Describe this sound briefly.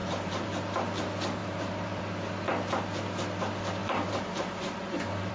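Scattered light clicks and a few sharper knocks of cooking work.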